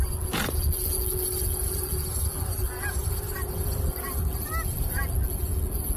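Geese honking, a scatter of faint short calls, over a steady low wind rumble on the microphone, with one sharp click about half a second in.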